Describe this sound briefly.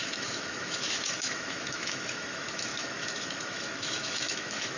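Irregular light clicks and taps over a steady background hiss with a faint steady tone.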